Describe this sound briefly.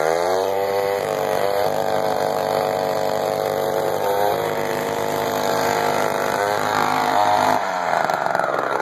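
1957 David Bradley two-stroke chainsaw running hard while ripping lengthwise through a large log.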